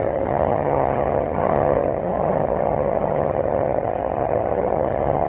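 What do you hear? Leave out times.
Engine of a heavy off-road truck on large mud tyres, running under load and changing pitch as it drives through deep muddy water and up a muddy slope.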